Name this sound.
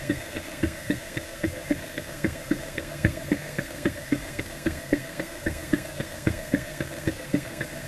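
mechanical ticking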